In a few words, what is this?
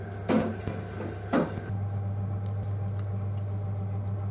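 food mixing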